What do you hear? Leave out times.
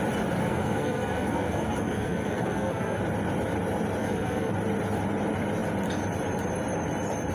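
Interior of a PAZ-32054 bus under way: the ZMZ-5234 V8 petrol engine running with steady road noise through the cabin.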